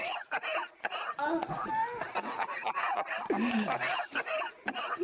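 Children giggling and laughing in short bursts.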